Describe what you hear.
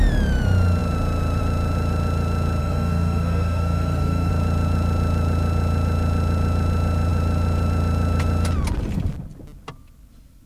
Sound effects > Vehicles
Ford 115 T350 - Engine from interior passanger leg area (EMF interference)
Tascam, 2003-model, 2025, SM57, T350, Single-mic-mono, France, Old, August, Ford-Transit, 2003, Van, A2WS, Vehicle, FR-AV2, Mono, 115, Ford